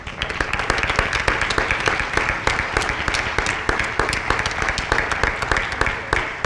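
Audience applauding: many hands clapping, starting a moment in and carrying on until speech resumes.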